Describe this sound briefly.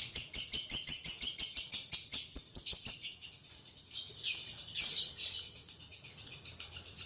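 Male lovebird in breeding condition singing: long, very fast, high-pitched chattering trills. They come in three loud stretches, with softer twittering between.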